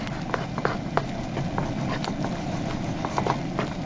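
Cream sauce simmering and bubbling in a pan, with irregular small pops over a steady low rushing sound.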